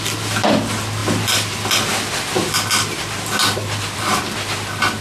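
M12 hand tap turned in a tap wrench, re-cutting the threads of a hole in an aluminium sump: irregular sharp clicks and ticks as it cuts, about one every half second, the loudest about half a second in. The hole still holds bits of a sheared steel bolt that the tap is breaking out.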